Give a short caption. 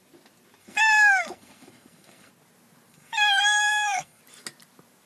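Domestic cat meowing repeatedly.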